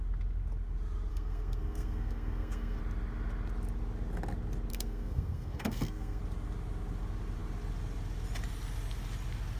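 The power liftgate motor of a Chevrolet Traverse hums steadily as the tailgate moves. It stops with clicks and a knock about four and a half to five and a half seconds in, under a constant low rumble.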